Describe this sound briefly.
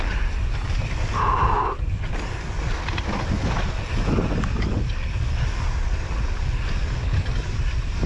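Wind buffeting the microphone in a steady rumble.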